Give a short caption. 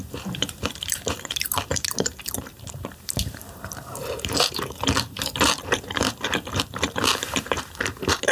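Close-miked chewing of raw damselfish sashimi sliced thin with its bones in: wet, squishy mouth sounds with many quick crunches as the tough little bones are bitten through.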